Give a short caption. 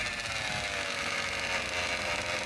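Small two-stroke gasoline engines of 1/5-scale RC cars running.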